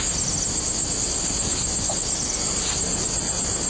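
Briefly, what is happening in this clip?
Night chorus of crickets, a steady high chirring, with a few faint ticks.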